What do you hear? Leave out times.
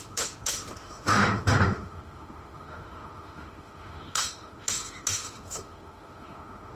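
A hammer striking the back of a large knife blade held against a papaya trunk, driving the blade into the trunk.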